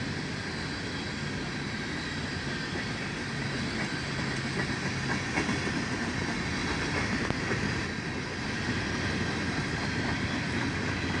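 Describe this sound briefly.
Coal gondola cars of a freight train rolling steadily past close by: continuous rumble and clatter of steel wheels on the rails.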